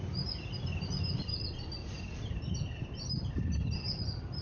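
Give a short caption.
A group of small birds chirping: many short, high chirps overlapping continuously.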